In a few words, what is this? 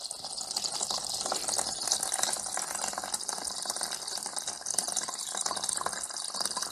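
running water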